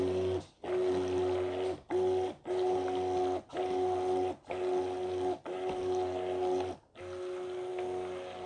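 Hand-held stick blender motor whining in short pulses of about a second each, switched on and off some eight times. It is emulsifying lye-and-goat's-milk solution into the oils for soap batter that is already turning thick.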